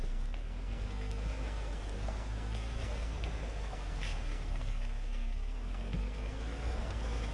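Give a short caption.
2020 Ford Ranger 4x4 driving off-road: a steady low rumble of engine and tyres, with scattered knocks and clicks from the rough ground.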